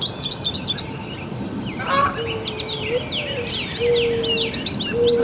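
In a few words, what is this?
birds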